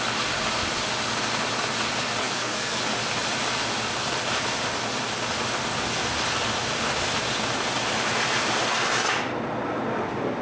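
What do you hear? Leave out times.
Oxyacetylene cutting torch: the preheat flame hisses.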